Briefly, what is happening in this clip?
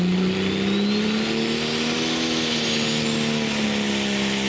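Turbocharged diesel pulling tractor making a full-throttle pull.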